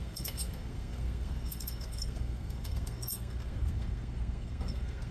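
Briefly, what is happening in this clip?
Light metallic clicks and clinks from clutch pressure-plate bolts and a socket ratchet being handled as the bolts are started into the clutch hub. About a dozen irregular clicks.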